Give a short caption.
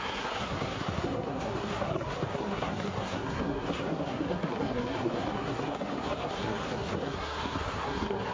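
A car driving at road speed, heard from inside the car: steady tyre and road noise with wind rushing over the microphone.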